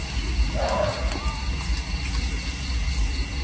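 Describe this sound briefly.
Night ambience of insects shrilling as two steady high tones.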